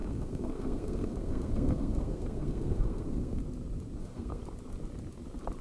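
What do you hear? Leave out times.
Mountain bike riding down loose dirt singletrack, heard from a helmet-mounted camera: a continuous low rumble and rattle of tyres on gravelly dirt and the bouncing camera mount.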